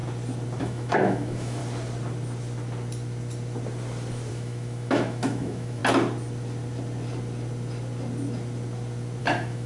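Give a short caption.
Screwdriver working the screws of an Epson R2000 printer's plastic rear panel: scattered sharp clicks and knocks of tool against plastic.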